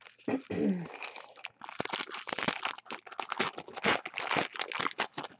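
A trading-card pack's wrapper crinkling and being torn open by hand: a dense run of crackling lasting about five seconds.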